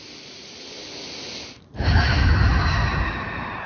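A woman taking one slow, deliberate deep breath close to a headset microphone: a soft inhale for about two seconds, then a louder exhale that puffs on the microphone.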